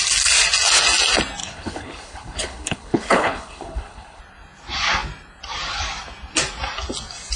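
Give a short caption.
Trading cards being handled and laid down on a table: about four brief rustling swishes as cards are slid and flipped, with light taps between as they are set onto stacks.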